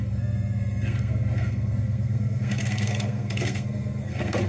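Traxxas TRX-4 Ford F-150 RC crawler's electric motor and drivetrain running with a steady low hum at crawling speed, with scattered clicks and scrapes of tyres and plastic body against the monster truck it is climbing off. A sharp knock comes about four and a half seconds in as the crawler comes down onto the carpet.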